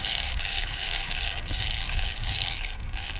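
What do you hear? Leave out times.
Big-game trolling reel being cranked by hand, its gears and clicker ratcheting in a rapid run of clicks as line is wound in. A boat's engine rumbles low underneath.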